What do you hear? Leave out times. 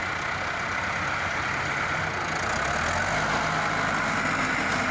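Diesel engines of a Massey Ferguson 385 tractor and a loaded truck running steadily.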